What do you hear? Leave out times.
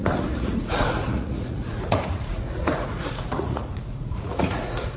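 A person doing full burpees on a hard hall floor.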